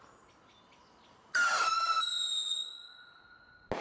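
Leslie Headbanger whistling bang rocket taking off: about one and a half seconds in, a loud, shrill steady whistle starts and fades as the rocket climbs, then the report charge goes off in a single sharp bang near the end.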